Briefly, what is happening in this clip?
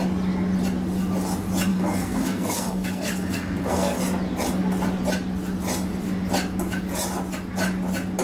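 Steel spoon scraping and clinking against a kadhai as semolina is stirred while it dry-roasts, in quick irregular strokes over a steady low hum.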